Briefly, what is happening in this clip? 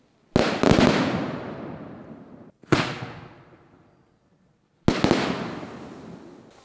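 Aerial fireworks shells going off: scattered sharp bangs with echoing tails.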